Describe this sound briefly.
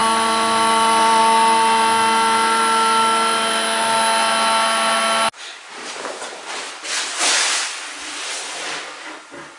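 Rustling plastic vacuum-bag sheeting and a knock.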